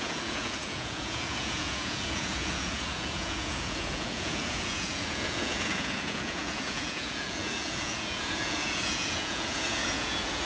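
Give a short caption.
Freight train of enclosed autorack cars rolling past close by at speed: a loud, steady rush of steel wheels on rail and rattling car bodies that holds on without a break.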